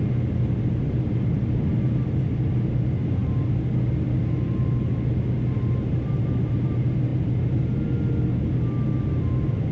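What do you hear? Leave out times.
Steady cabin noise of a Boeing 777 in flight: the even hum of its GE90 turbofans and the rush of air over the fuselage, heard from a window seat, with a strong low drone.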